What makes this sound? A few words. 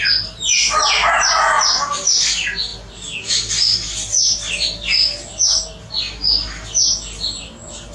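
birds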